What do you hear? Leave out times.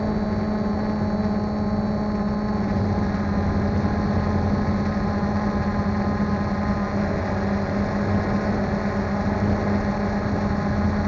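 Multirotor drone's electric motors and propellers, heard close from the aircraft itself: a loud, steady hum with a strong low tone and higher overtones over a rough rumble, unchanging as it slowly climbs.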